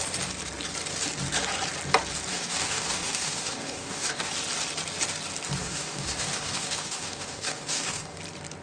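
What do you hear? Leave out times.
Thin disposable plastic gloves crinkling and rustling as hands wrap a rice ball in a kale leaf and handle a cabbage leaf.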